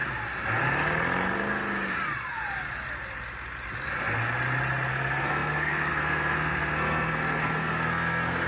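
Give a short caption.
Diesel pickup engine revving hard, its pitch rising and falling, during a smoky burnout.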